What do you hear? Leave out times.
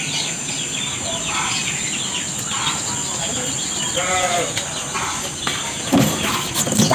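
Rural outdoor ambience.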